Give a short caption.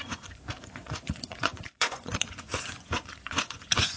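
Close-miked wet slurping and smacking as slimy raw sea cucumber intestines are sucked off a spoon and chewed, with dense wet mouth clicks throughout.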